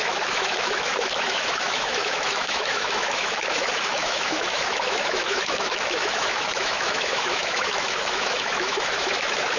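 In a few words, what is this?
cricket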